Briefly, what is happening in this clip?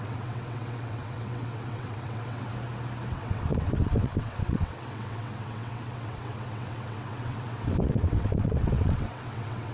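1980s Envi-Ro-Temp 12-inch oscillating desk fan running on high speed, with a steady motor hum under the rush of air.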